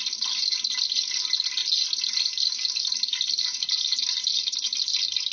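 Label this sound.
frying oil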